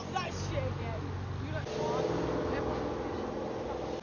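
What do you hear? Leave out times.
American cars' engines running and pulling away from a junction one after another, one after the other passing close.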